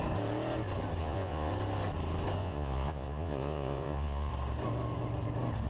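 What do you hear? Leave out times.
A dirt late model's GM 602 crate V8 running at speed on the clay oval, heard from inside the car. The engine note rises and falls several times as the car goes around the track.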